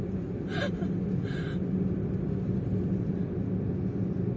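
Steady road and engine rumble inside the cabin of a car moving at highway speed, with two short bursts of laughter about a second in.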